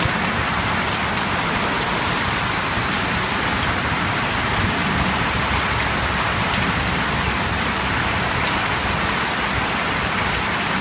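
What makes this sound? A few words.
rain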